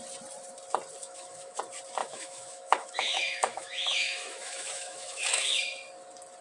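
Crisp snapping and rustling of curly lettuce leaves as a head of lettuce is cut at the stem and pulled from a soil-filled basin: several sharp clicks, with short rustles near the middle.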